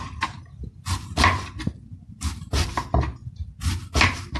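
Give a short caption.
Kitchen knife dicing an onion on a plastic cutting board.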